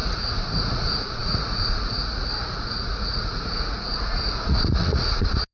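A cricket chirping faintly in a steady, fast, even pulse over quiet room tone. About four and a half seconds in come a few light knocks and clicks of metal bike parts being handled, then the sound cuts off abruptly.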